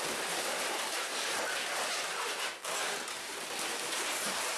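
Latex 260 modelling balloons rubbing against each other and against hands as one is squeezed and stretched: a dense, steady rustle, with a brief drop nearly three seconds in.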